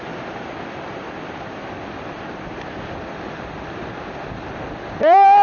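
Steady rushing of a tall waterfall crashing down a rock face. Near the end a man breaks in with a loud, long-held shout.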